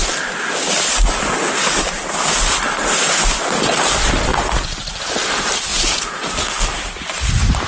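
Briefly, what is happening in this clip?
Footsteps and the swish of dry prairie grass brushing against legs as a person walks through a field, irregular throughout.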